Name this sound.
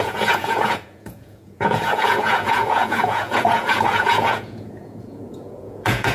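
spoon stirring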